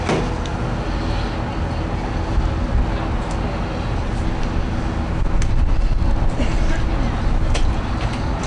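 Low, uneven outdoor background rumble that swells much louder about five seconds in, with two sharp clicks near the start.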